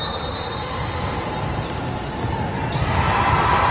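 Game noise on an indoor court: a ball bouncing amid the general hubbub of players and onlookers.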